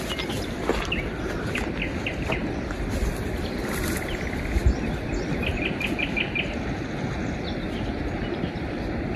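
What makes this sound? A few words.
bird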